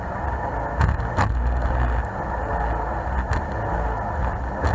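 Jet boat's engine and jet drive running steadily under way through rapids, a low rumble. About four sharp knocks cut through it, the loudest about one and a half seconds in.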